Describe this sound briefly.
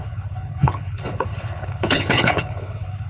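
A few sharp knocks.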